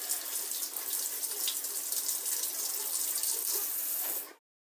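Kitchen faucet running, with hands being rinsed under the stream: a steady splashing hiss that cuts off suddenly about four and a half seconds in.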